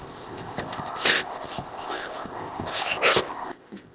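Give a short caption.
A stick of fatwood being scraped and shaved with a knife to make fire-lighting shavings.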